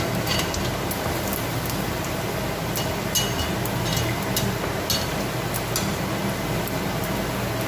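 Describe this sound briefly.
Neyyappam batter fritter deep-frying in hot oil in a small kadai: a steady sizzle with scattered sharp crackles and pops.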